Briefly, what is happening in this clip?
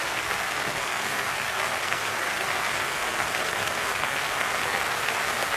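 Steady hiss of rain falling on a pond.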